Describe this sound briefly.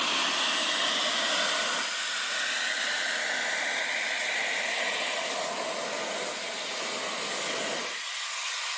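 The twin JetCentral Super Eagle model jet turbines of a large RC F-4 Phantom running while the jet taxis: a loud, steady rush with a high turbine whine that shifts in pitch.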